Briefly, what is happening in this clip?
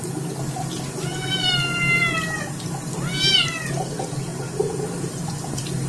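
Scottish Fold kitten meowing loudly, about nine short meows that fall in pitch, spaced irregularly, as it protests having its paws bathed. A mixer tap runs steadily under the meows.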